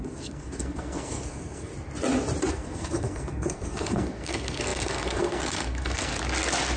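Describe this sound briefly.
A cardboard box being unpacked: a blade slitting the packing tape.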